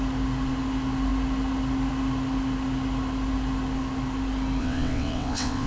Poznan, living room - radiator language when set to 4
radiator makes a whole array of sounds - a high pitched whine, modulated swoosh, squirts and cracks + you get to hear evening rumble form other apartments.